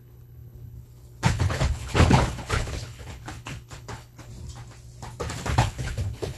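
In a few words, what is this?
dogs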